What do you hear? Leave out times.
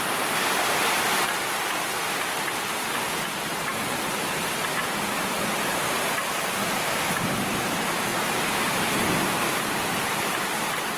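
Heavy thunderstorm rain pouring down, a loud, steady hiss that swells and eases slightly.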